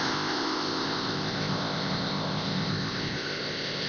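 Pressure washer running steadily: the spray jet hisses against the ribbed sheet-metal roof, with the steady hum of the washer's pump motor underneath.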